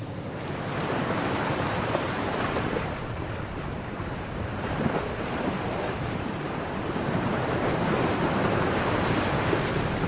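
Sea water rushing and splashing along the hull of a sailing yacht under way, with wind buffeting the microphone; the sound swells and eases every few seconds.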